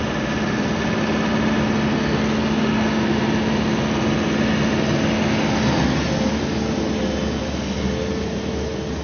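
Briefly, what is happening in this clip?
A small utility work vehicle's engine running close by.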